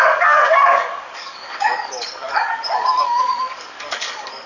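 A dog barking three times in quick succession, then softer whining calls, while small birds chirp high and thin in the background.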